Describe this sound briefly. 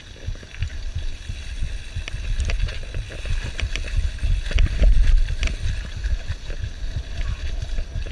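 Mountain bike descending fast on a rough dirt trail: wind buffeting the microphone with a constant low rumble, and the bike rattling and knocking over bumps.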